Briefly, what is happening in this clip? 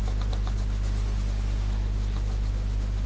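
A colouring pen rubbing on paper in quick back-and-forth strokes, filling in an area of a drawing, in short runs. A steady low electrical hum runs underneath and is the loudest thing heard.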